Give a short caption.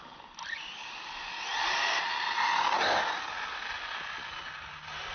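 Whine of a 1/8 RC truggy's brushless motor, a Castle Creations 2200KV, with its drivetrain as it runs on asphalt.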